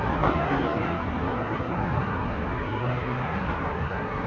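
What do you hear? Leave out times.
Steady low rumble and hiss of outdoor background noise.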